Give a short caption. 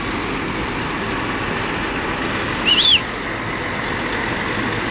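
Diesel semi-truck pulling a heavy lowboy trailer, its engine running steadily as it moves slowly closer and grows gradually louder.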